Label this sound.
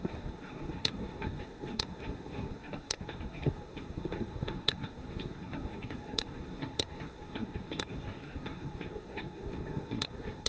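keyboard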